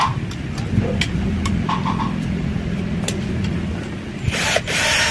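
Ratchet wrench clicking in short quick runs, with scattered single metal clicks, as bolts are tightened on a Honda Scoopy's CVT cover. About four seconds in, a louder steady rushing noise starts.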